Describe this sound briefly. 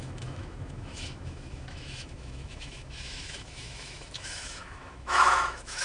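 Low rumble of a moving car heard from inside the cabin, slowly dying down.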